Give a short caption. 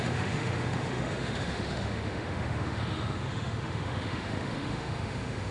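Street traffic noise: motor scooters and other vehicles passing close by, their engines running in a steady low hum.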